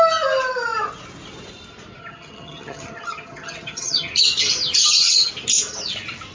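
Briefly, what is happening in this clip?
Birds calling in a small aviary.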